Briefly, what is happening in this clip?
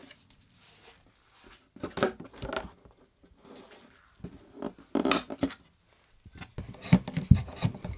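Hand woodworking.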